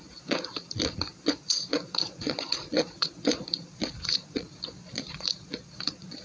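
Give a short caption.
Slate pencil being bitten and crunched close to the microphone.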